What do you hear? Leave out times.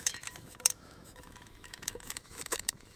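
Metal camping pot clinking as it is handled.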